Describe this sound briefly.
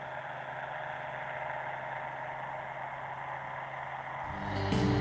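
Powered parachute's engine and propeller droning steadily, heard from the ground as a low hum with a hiss over it.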